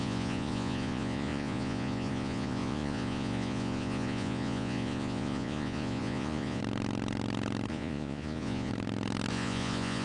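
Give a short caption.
Harley-Davidson Forty-Eight's air-cooled 1200 cc V-twin running through a Vance & Hines exhaust at a steady cruising speed, a steady low rumble.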